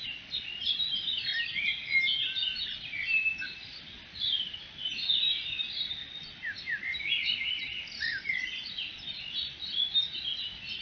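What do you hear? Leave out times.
Several songbirds singing at once in woodland, a busy chorus of short chirps, trills and whistles.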